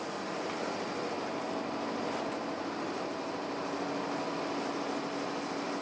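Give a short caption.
ED79 electric locomotive creeping up to a sleeper car for coupling: a steady mechanical hum with several motor and fan tones that grows louder as it draws near.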